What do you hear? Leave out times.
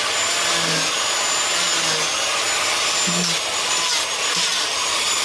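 Electric rotary carving tool running at high speed and cutting into a wooden statue, with a rough grinding rasp.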